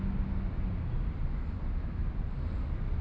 Beitou, Taipei - MRT train
MRT trains through, Sony PCM D50 + Soundman OKM II